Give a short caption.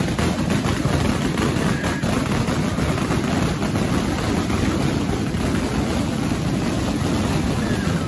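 Mascletà firecrackers going off in a dense, unbroken barrage, the bangs so close together that they merge into one continuous loud rumble, as in a mascletà's terremoto (earthquake) finale.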